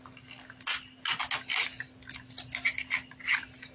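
Thin plastic wrapping crinkling and tearing as a Mini Brands 5 Surprise capsule is peeled open by hand, in a scatter of short crackles that cluster about a half, one and a half and three seconds in.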